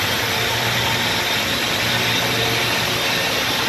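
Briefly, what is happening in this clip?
Circular knitting machine running at speed: a steady mechanical whir with a faint hum.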